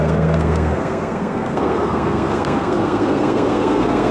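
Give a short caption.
Highway traffic passing: a steady road roar.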